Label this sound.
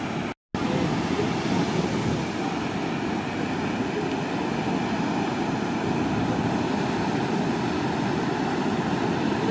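ocean waves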